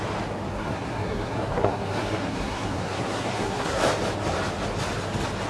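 Steady hiss with a low hum from the room and microphone, broken by a few brief rustles about one and a half and four seconds in.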